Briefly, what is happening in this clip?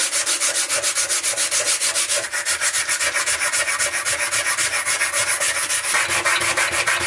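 Sandpaper rubbed by hand over a wooden screwdriver handle in rapid, continuous back-and-forth strokes.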